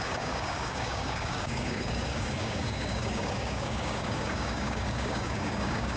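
Shallow creek flowing over rocks: a steady, even rush of water. A faint high insect trill runs along with it.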